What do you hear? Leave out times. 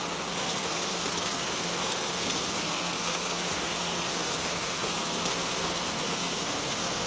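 Steady rain falling: an even hiss with scattered ticks of individual drops.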